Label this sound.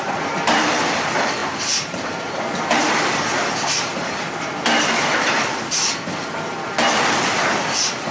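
forging hammer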